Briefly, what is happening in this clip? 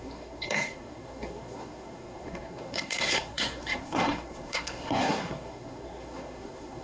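Crisp freeze-dried mango slices being picked off a metal sheet pan and dropped into a glass mason jar.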